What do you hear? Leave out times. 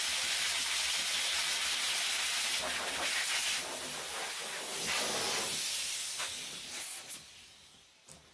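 High-velocity dog grooming dryer blasting air through its hose onto a damp coat.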